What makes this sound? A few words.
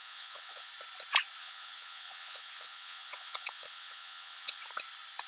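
mouse click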